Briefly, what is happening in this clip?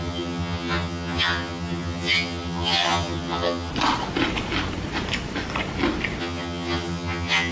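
Close-miked, ASMR-style eating: wet chewing and lip smacks over a mouthful of sauced king crab meat and sausage, with irregular sharp clicks.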